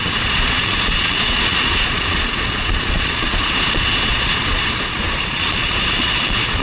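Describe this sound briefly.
Windsurf board planing over light chop: a steady rush of wind and water, with wind buffeting the camera microphone and a few short knocks as the board hits the chop.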